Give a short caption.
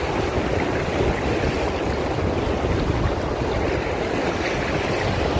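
Wind rumbling on the microphone over the wash of small waves on a shingle beach.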